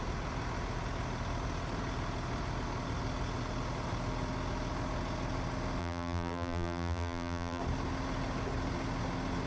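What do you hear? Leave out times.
Heavy diesel engine of an earthmoving machine running steadily.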